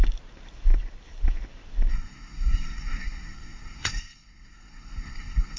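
Footsteps crunching through dry grass and scrub, about two steps a second. About four seconds in comes a single sharp shotgun shot at a flushed quail, and the sound then drops away for about a second before the steps resume.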